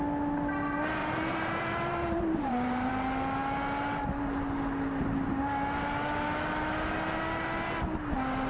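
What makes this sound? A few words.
car engine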